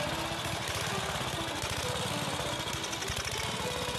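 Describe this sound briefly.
Antique stationary hit-and-miss gas engines running, a rapid, steady train of exhaust firing pulses.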